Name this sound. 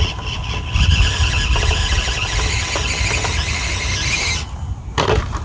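RC car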